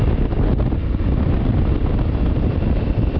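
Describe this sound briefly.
Wind rushing over the microphone on a motorcycle at highway speed, with the bike's engine running steadily at a cruise underneath.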